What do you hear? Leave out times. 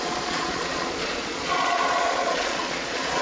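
CNC router spindle milling an EPS foam block turning on a rotary axis.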